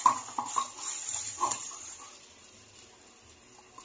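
A wire whisk stirring thickening flour sauce in an aluminium wok, clinking and scraping against the pan several times in the first couple of seconds, then quieter. A steady faint hiss runs underneath.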